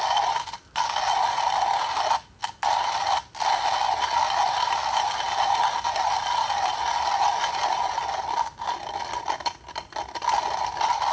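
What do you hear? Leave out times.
Comandante C40 hand coffee grinder grinding coffee beans in its Nitro Blade conical steel burrs as the handle is cranked: a steady rattling, scraping grind with a few brief breaks.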